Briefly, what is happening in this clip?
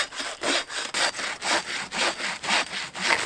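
Bow saw cutting through a fallen log.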